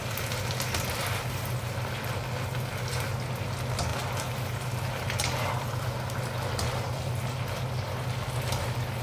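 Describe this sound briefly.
Water spinach and tomato sizzling in a hot wok as they are tossed and stirred, with a few sharp clacks of the utensils against the pan.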